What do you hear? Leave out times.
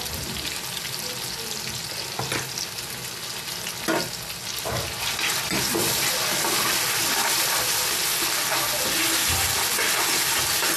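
Onions, tomatoes and green chillies sizzling in oil in a kadai.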